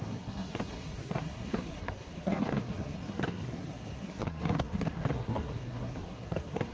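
Aerial firework shells bursting in quick succession: sharp bangs and crackles over a steady low rumble, with the densest clusters of bangs about two and a half and four and a half seconds in.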